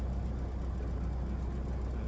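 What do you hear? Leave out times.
Cessna 172's engine and propeller idling steadily, heard from inside the cabin as an even low drone, with a few brief snatches of radio speech over it.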